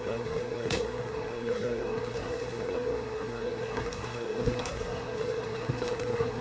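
A steady single-pitched whine with a low hum beneath it, and a few faint clicks, one about half a second in and others between three and a half and five and a half seconds in.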